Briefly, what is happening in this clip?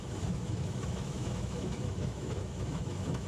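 Engine of a rail-converted Land Rover running steadily as it travels along 2 ft gauge track, heard from inside the cab; the sound is loud, even and mostly low in pitch.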